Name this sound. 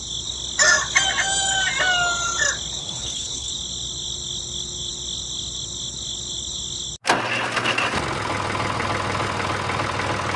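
rooster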